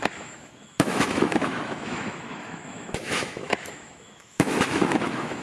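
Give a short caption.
Reloadable 1.75-inch canister firework shells fired one after another from a mortar tube, about eight in all.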